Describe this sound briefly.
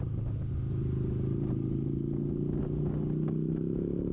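Yamaha Virago 250's air-cooled V-twin engine running on the move.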